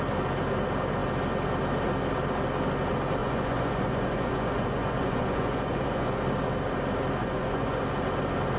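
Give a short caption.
Diesel engine of a heavy crawler tractor running steadily under load while pulling a multi-furrow plough.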